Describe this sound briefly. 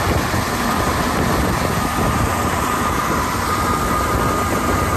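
John Deere 4850 tractor's diesel engine running steadily while its grain cart auger unloads corn into a semi trailer, with wind rumbling on the microphone.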